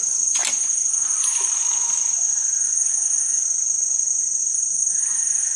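A steady, high-pitched chorus of rainforest insects, with one sharp click about half a second in.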